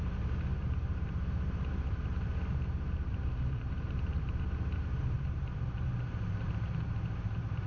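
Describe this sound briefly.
Cessna 172's piston engine and propeller running steadily in flight, heard from inside the cabin as an even drone.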